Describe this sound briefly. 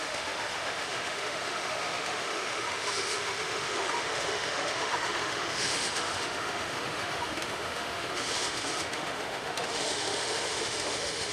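Rail speeders, small motorised rail cars, running along the track one after another, their small engines going steadily.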